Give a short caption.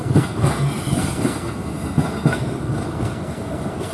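KRL commuter electric multiple-unit train running past, its wheels clattering steadily over the rail joints under a continuous rumble.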